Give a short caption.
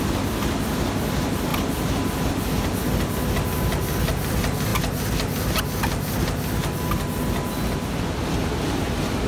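Bobst DRO 1628 NT rotary die-cutter running while it feeds corrugated board: a loud steady machine noise with a quick, regular clicking.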